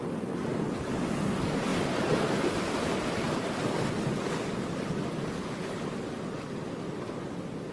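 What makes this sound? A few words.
rushing noise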